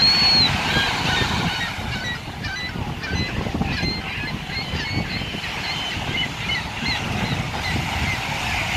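Seaside ambience of wind and small waves breaking, opening with two loud, steady, high whistle-like notes about half a second each, followed by many short scattered high chirps.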